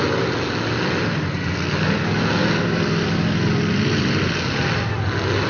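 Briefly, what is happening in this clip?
Many demolition-derby pickup truck engines running and revving at once, their pitch rising and falling as the trucks accelerate, back up and ram each other.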